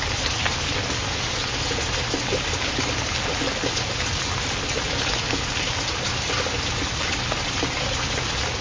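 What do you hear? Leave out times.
Steady sound of falling or running water: a continuous, even hiss dotted with small scattered drip-like ticks.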